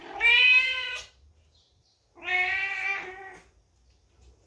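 Mother cat meowing loudly: two long meows about two seconds apart, the first slightly higher in pitch.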